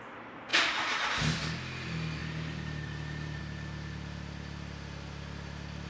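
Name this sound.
car engine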